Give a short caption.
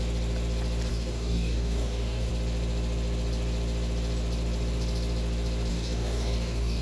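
A steady low mechanical hum made of several steady tones, unchanging throughout.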